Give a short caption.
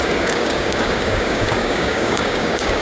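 Steady rush of a mountain river's flowing water.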